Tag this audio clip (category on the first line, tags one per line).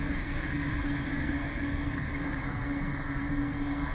Soundscapes > Nature
natural-soundscape
Dendrophone
data-to-sound
alice-holt-forest
weather-data
field-recording
sound-installation
artistic-intervention
modified-soundscape
soundscape
phenological-recording
raspberry-pi
nature